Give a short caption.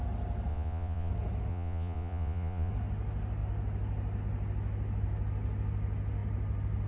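A heavy diesel engine running steadily, a low, even drone throughout.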